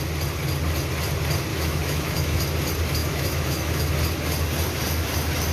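Power looms running in a weaving shed: a loud, steady mechanical clatter over a deep hum, with the loom whose inverter fault has just been fixed running normally.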